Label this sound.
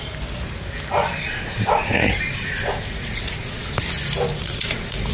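snail shells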